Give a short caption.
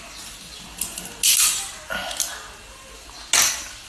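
Cooked Boston lobster shell being cracked and pulled apart by hand.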